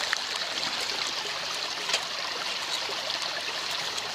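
Creek water running steadily, with a short crackle of aluminium foil being folded by hand about two seconds in.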